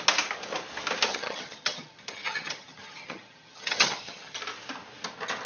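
Epson WorkForce Pro WF-4820 printer being turned around and slid across a tabletop by hand: irregular knocks, clicks and scraping of its plastic casing against the table.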